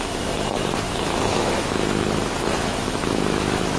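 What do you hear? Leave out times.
Ragdoll cat purring steadily, a soft rhythmic rumble that swells and eases, while being stroked under the chin and over the head.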